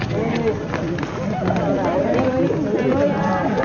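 Several onlookers' voices talking and calling out over one another, none standing out clearly, with a few short sharp clicks.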